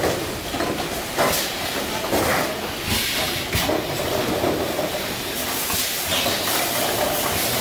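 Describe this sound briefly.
Pneumatic piston filling and screw-capping machine running.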